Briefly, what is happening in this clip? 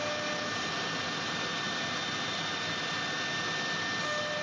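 CC-M1325AC3 CNC door router's horizontal spindle running at speed, its bit cutting into the edge of a solid-wood panel: a steady high whine over a constant rushing noise.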